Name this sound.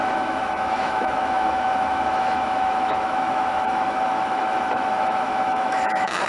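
welder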